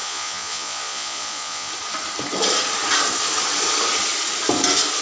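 Chicken and potato pieces sizzling in oil in a metal pot, with ground spices just added for the bhuna stage. About halfway through, stirring starts: a spatula scrapes through the pot in several strokes and the frying grows louder.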